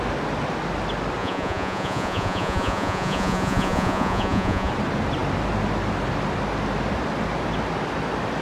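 Shallow stream running over a rocky bed, a steady rush of water. A bird repeats short, high chirps between about one and five seconds in.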